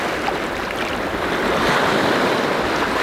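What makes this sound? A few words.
waves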